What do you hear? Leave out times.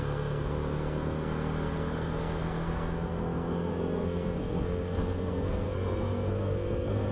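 Motorcycle engine under way.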